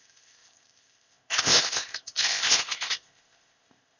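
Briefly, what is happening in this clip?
A stack of trading cards handled in its torn plastic wrapper: two loud crinkling rustles.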